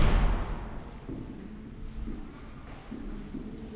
Altes Gymnasium, Oldenburg, Deutschland - enry hall ambience
Altes Gymnasium Oldenburg, entry hall, ambience, sounds of a reheasal from the concert hall above
(Sony PCM D50, Primo EM172)